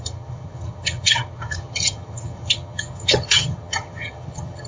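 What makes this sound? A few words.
toy figure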